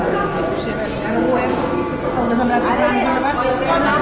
Porto, Portugal - People waiting at funicular
People waiting at funicular, near Ponte Luis, Porto, Portugal, Zoom H6